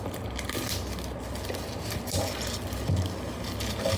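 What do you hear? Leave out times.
Packaging crinkling and tearing as fingers work at the edges of a cardboard card-game box, with scattered light taps and scrapes from handling the box.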